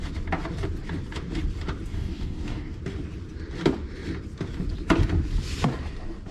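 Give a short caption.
Hand screwdriver driving the mounting screws of a reinstalled dash gauge cluster: light clicks and scrapes.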